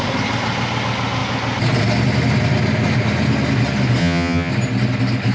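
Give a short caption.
Classic Ford Mustang V8 engines, a 1970 Boss 302 and a 1969 Mach 1 390 big block, idling.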